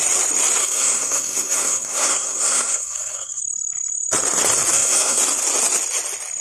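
Steady high-pitched insect buzz over close rustling and crackling, with one sharp knock about four seconds in.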